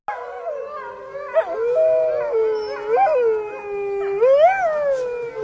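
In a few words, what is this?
howling canines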